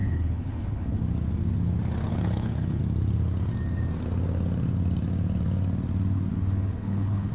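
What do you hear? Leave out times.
Car driving slowly, with engine and road noise.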